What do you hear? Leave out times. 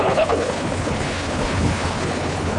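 Jet airliner landing and rolling out: a steady rushing roar of its engines and airflow.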